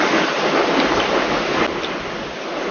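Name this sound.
wind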